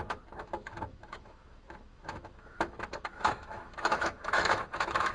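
Scattered clicks and knocks of hand tools and a plastic container being handled, with a sharp knock about three and a half seconds in as the loudest. Near the end comes about a second of metal spanners clinking together as they are rummaged through in a tool box.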